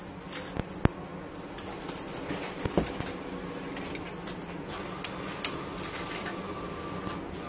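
Scattered sharp clicks as the push switch in a light-up plastic tumbler's lid is pressed and the cup is handled, over a steady low hum.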